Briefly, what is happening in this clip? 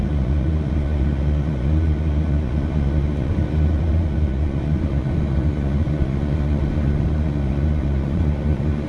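Boeing 737-800's CFM56-7B turbofan engines and rushing airflow heard inside the cabin in flight: a steady, loud drone, heaviest at the low end, with faint steady whining tones over it.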